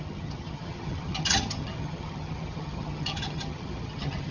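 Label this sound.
power tool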